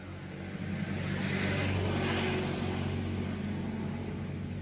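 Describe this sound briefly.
A motor vehicle passing by.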